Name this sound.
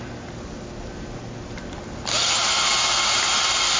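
screw gun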